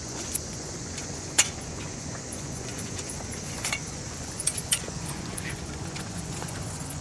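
Light metallic clinks and rattles at irregular intervals, from a metal camera tripod being carried at a walk, over steady low background noise.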